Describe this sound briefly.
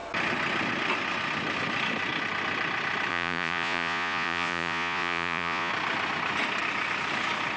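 Tractor-drawn sod harvester at work: the tractor's engine together with a dense mechanical clatter from the harvester's cutting and conveyor gear, with scattered knocks.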